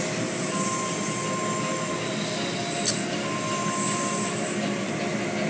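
Automatic tunnel car wash running: water spraying and cloth brushes and curtains washing over the vehicle, with a steady mechanical rumble. A thin steady tone sounds twice for about a second each, and there is a single sharp click about two and a half seconds in.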